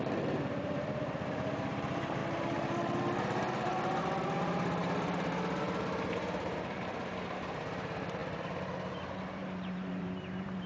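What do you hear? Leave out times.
Go-kart engines running on a track. One kart comes close and accelerates.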